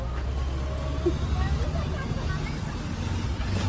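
A motor vehicle's engine running close by with a steady low rumble, alongside faint voices.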